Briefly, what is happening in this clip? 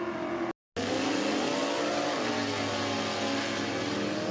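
Several dirt-track race car engines revving up and down as the cars race around the track, in three stretches broken by two sudden cuts.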